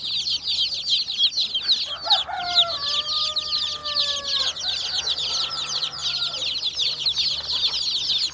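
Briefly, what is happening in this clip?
A large crowd of newly hatched chicks peeping nonstop, dozens of high, shrill cheeps overlapping into a continuous chorus.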